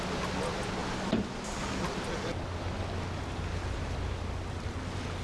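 Wind on the microphone over the wash of small waves against the pier pilings and rocks, with a low steady hum underneath. A single sharp knock sounds about one and a half seconds in.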